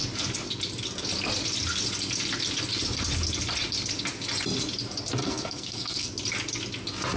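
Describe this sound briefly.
Rings of dough deep-frying in a pan of hot oil: a steady sizzle, with a few light knocks of the utensil against the pan as the cooked rings are lifted out.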